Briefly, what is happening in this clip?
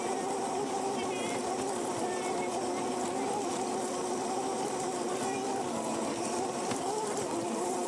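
Razor electric go-kart motor whining steadily, its pitch wavering slightly as the kart rolls over rough dirt and grass.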